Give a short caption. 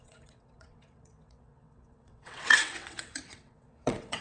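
Shaken cocktail poured from a stainless steel cocktail shaker through its strainer into a martini glass: the liquid trickles and drips, with ice crackling in the metal shaker.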